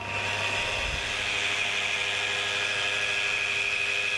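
Power drill with a paddle mixer running steadily, stirring two-component epoxy resin in a metal pail. It starts just after the beginning and holds an even whine.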